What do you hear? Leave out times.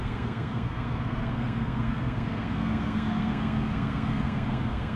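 Diesel engines of John Deere tractors and a self-propelled forage harvester running under load in a steady drone, the engine tones shifting slightly in pitch.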